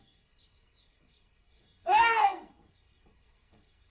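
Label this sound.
bird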